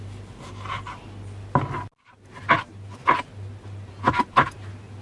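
Chef's knife chopping blanched, peeled tomato on a plastic cutting board. The blade knocks on the board about five times, sharply and irregularly, starting about one and a half seconds in.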